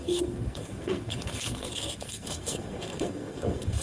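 Scissors cutting folded paper: faint, irregular short snips.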